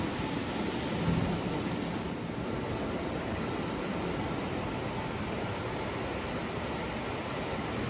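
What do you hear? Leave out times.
Lionel O-gauge model trains running on three-rail tubular steel track.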